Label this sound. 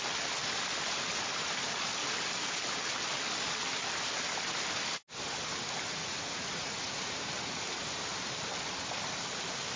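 stream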